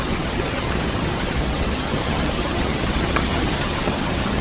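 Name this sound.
noise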